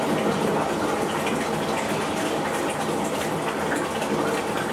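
Bathtub faucet running steadily, water pouring into a partly filled tub.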